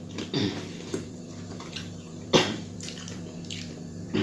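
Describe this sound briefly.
A metal fork clinking and scraping against a bowl while french fries are eaten.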